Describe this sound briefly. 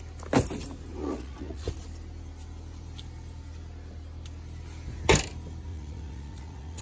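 A car idles with a steady low hum, while luggage is handled at its trunk.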